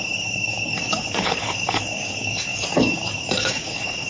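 A metal spoon stirring and knocking against a clay cooking pot, a handful of short clicks, over a steady high-pitched whine.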